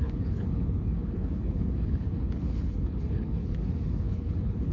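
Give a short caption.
Airbus A320neo cabin noise on approach, heard from a window seat over the wing: a steady, deep rumble of the engines and the airflow over the extended flaps, with a faint steady hum.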